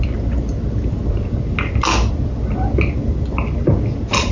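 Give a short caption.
A person drinking iced Sprite from a mug: quiet mouth and swallowing sounds.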